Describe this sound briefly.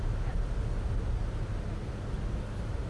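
Tour boat's engine running steadily under way, a low drone, with water washing along the hull.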